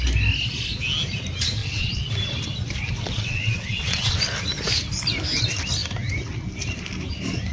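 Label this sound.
bird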